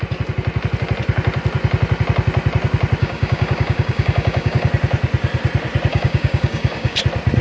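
Motorcycle engine running slowly with an even low beat of about nine or ten pulses a second. A single sharp click sounds near the end.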